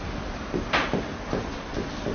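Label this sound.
pen writing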